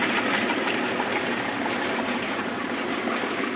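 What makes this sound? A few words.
freight train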